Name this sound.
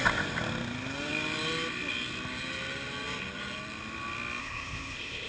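motorcycle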